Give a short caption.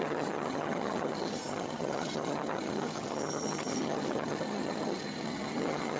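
A vehicle driving over a rough, unpaved road: engine running, its pitch rising and falling with speed, over a steady rumble of road and tyre noise.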